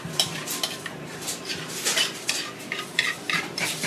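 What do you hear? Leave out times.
Metal kitchen utensils clinking and scraping against pans or dishes in quick, irregular strokes, as when stirring or handling food during cooking.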